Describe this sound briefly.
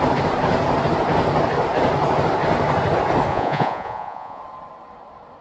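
Vande Bharat Express electric trainset passing close by at high speed: a loud rush of wheels and air with clickety-clack over the rail joints.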